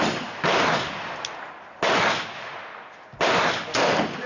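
M1895 Nagant revolver firing 7.62x38R rounds: a string of sharp gunshots spaced roughly a second or so apart, each with a short echo trailing off.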